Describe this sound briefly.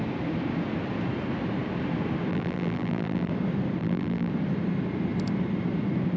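Steady cabin noise of a Boeing 777-300ER in cruise: the low, even rush of airflow and engines heard from inside the economy cabin.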